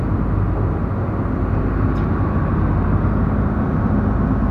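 Fishing boat's engine running steadily while the boat is under way, a low even drone.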